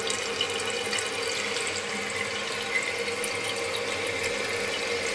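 Steady hiss of running water with a faint steady hum under it.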